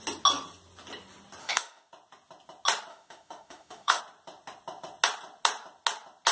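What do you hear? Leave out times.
Wooden drumsticks on a rubber practice pad playing a slow double paradiddle exercise with sextuplet (sextina) groups at 50 BPM. Accented strokes stand out about every beat against soft taps, with a metronome clicking.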